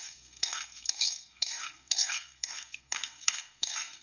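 Metal spoon scraping the inside of a small metal pan in repeated strokes, about two a second, pushing fried tempering out into a pot of curry.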